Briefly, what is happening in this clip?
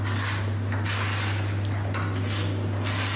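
Grout paste being pressed and rubbed by hand into the joints of terracotta brick cladding.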